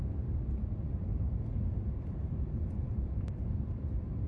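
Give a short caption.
Steady, loud low rumble inside the cabin of an Airbus A350-900 airliner.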